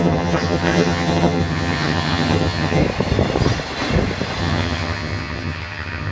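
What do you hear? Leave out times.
Freight train passing through the station at speed.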